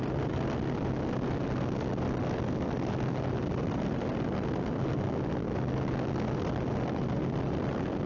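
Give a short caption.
Airflow rushing loudly over the onboard camera of a model glider in flight, under a steady low hum that drops out briefly a couple of times.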